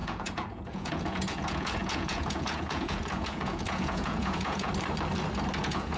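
Anchor windlass hauling in the anchor chain, the links clacking over the gypsy in a rapid even run of about five a second, with a low steady hum underneath.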